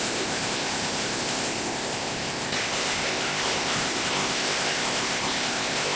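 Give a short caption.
Dzhuryn waterfall: water pouring over a wide rock ledge and rushing through the rapids below, a steady, dense rush.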